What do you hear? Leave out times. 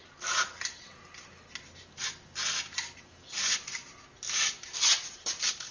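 Stiff slot-insulation paper being pushed into the slots of a stripped electric motor stator: irregular short papery scrapes and rubs as each sheet drags through the steel slot.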